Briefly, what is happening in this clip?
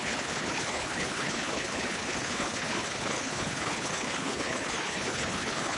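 River water flowing, a steady, even rush with no breaks or changes.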